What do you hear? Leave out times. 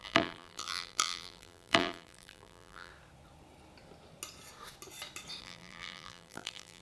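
A metal fork clinking and scraping against a plate in scattered clusters of sharp clicks and short scrapes, with quiet gaps between, as food is cut and lifted.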